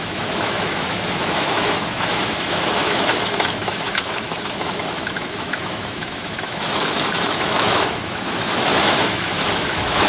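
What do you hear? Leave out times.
Heavy rain pouring down on a city street, a steady hiss of falling water that swells louder in several surges.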